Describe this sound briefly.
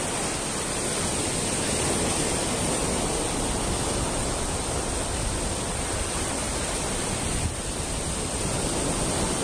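Small waves breaking and washing in among rocks and sand in a continuous surf wash, with wind buffeting the microphone.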